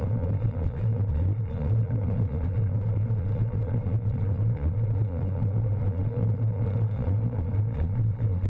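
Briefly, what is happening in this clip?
Steady low rumble of a bicycle rolling over city pavement, picked up through a handlebar-mounted GoPro Hero 2, with the noise of buses and cars in street traffic around it.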